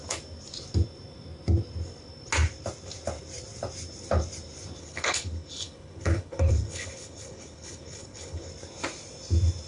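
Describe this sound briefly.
Rolling pin rolling rye dough out on a pastry mat: faint, irregular soft knocks and sharp clicks as the pin is pushed back and forth and the dough is handled.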